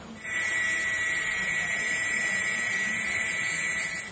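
Small DC mini water pump's motor running dry on a 9V battery: a steady, high-pitched buzzing whine that starts abruptly about half a second in and cuts off just before the end.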